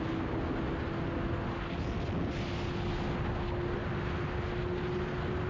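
Sport motorcycle engine running steadily at speed, its pitch climbing slowly as it pulls, under heavy wind noise on the microphone.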